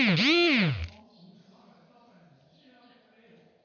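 A person's voice: two loud calls about half a second each, each rising and then falling in pitch, within the first second; faint murmur follows.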